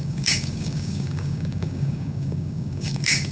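Toenail nippers cutting through thick fungal toenail: two sharp snaps, nearly three seconds apart, with a few fainter clicks between.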